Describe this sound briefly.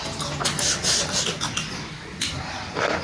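Close-up chewing and mouth sounds of someone eating crunchy boiled pork intestine (dồi trường) with fresh herbs: irregular wet clicks, smacks and crunches.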